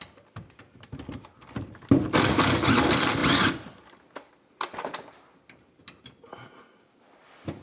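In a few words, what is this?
power drill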